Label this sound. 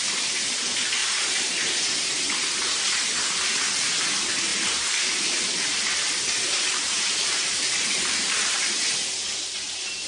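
water spray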